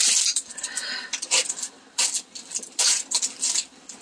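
Scattered rustling and crinkling of gift packaging and a large sack being handled and rummaged through, in short irregular crackles.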